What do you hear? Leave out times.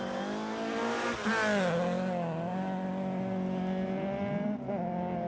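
Rally car engine revving hard as the car is driven at speed, its pitch climbing and dropping back again and again through gear changes and lifts.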